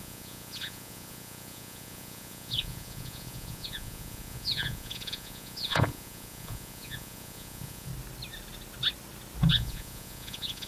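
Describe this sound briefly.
Small birds chirping on and off with short, high calls.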